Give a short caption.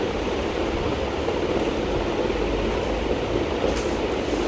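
A steady, even rushing background noise with no speech.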